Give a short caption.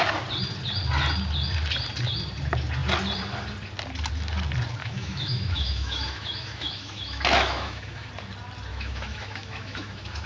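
Hands working a potted bonsai and its soil, giving a low rumble of handling and a few scattered knocks. Small birds chirp throughout.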